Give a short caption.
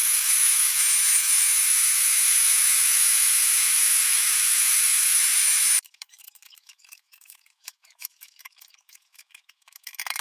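Gas blow lamp flame hissing steadily on a steel bracket held in a vise, with a thin high whistle over the hiss.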